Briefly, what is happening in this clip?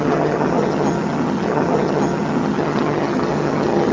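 Outdoor street ambience.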